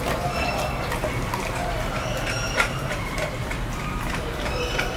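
Pit bull gnawing and chewing on a cow's foot, its teeth scraping and crunching on the tough skin and bone with irregular clicks. There is one sharp crack nearly three seconds in.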